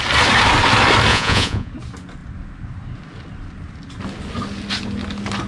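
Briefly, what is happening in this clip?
Objects being rummaged through and set down: scattered knocks, clicks and clatters.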